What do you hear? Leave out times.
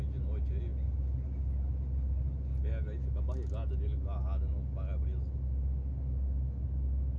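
Semi-trailer truck cruising on the highway, heard from inside the cab: a steady deep drone from the engine and the road.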